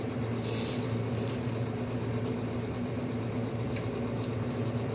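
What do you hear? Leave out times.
Scattered sharp clicks and cracks, about eight spread across the stretch, as seafood-boil food is picked apart and its shells cracked by hand over a plastic bag. A steady low hum runs underneath.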